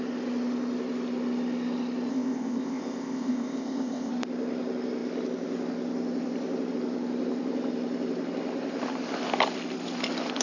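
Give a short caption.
Low, steady drone of a boat engine running at constant speed.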